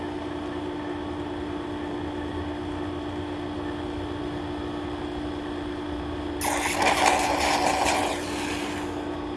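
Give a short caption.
Vacuum pump running with a steady hum as it draws oil through a hose into a refrigeration compressor's sump.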